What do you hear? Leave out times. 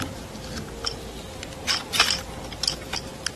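Plastic joints and parts of a Transformers Studio Series Voyager Class Megatron action figure clicking and creaking as it is handled and transformed: faint scattered clicks.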